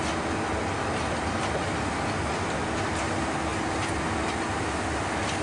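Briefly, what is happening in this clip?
Bangladesh Railway intercity passenger coaches rolling past on the rails, a steady loud rumble with faint clicks from the wheels.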